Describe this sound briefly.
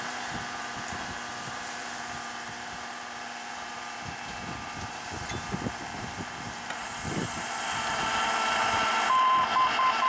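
Radio receiver audio from an Aqua Meter Aqua Guide 712 automatic direction finder. Hissy static swells and fades over a steady low hum.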